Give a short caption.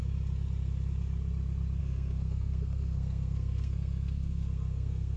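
Mercury 40–60 hp EFI four-stroke outboard running steadily at low revs on the test stand.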